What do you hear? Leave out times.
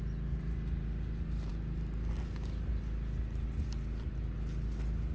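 Scallions being pulled up by hand from dry, grassy soil: scattered crackles and rustles of dry grass and roots tearing loose, over a steady low hum.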